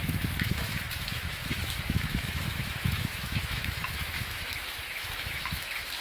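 Steady rain falling on trees and roofs, a constant hiss with a few faint drip ticks. A low rumble in the first half fades away.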